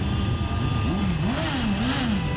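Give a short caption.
Many motorcycle engines running together as a slow column of bikes rides past.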